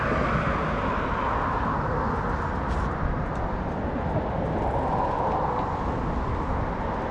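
Steady rushing noise of wind buffeting the microphone of a camera on a moving bicycle, with a deep rumble underneath and road noise.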